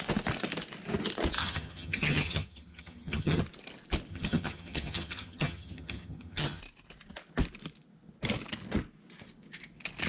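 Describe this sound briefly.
Heavy logger boots stomping on toy dinosaur cars, cracking and crushing them: sharp snaps and thuds with spells of dense crunching, broken by short pauses.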